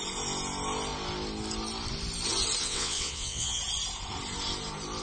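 Battery-powered electric brush cutter running with a steady pitched motor sound, its blade cutting through standing wheat stalks. The sound swells louder with each sweep through the crop, about every three seconds.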